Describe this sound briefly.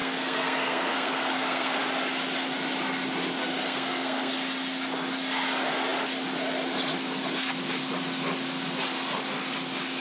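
Corded electric 2200 PSI pressure washer running steadily, its motor and pump giving a steady hum under the hiss of the high-pressure water spray hitting the ATV.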